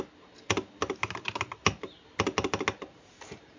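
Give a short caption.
Typing on a computer keyboard: a few scattered keystrokes.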